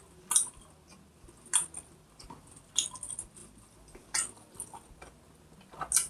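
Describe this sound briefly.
Close-miked chewing of crispy food.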